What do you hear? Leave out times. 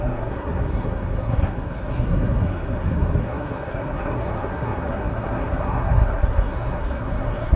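Wheat train, diesel locomotives hauling a long rake of grain hopper wagons, rumbling away into the distance.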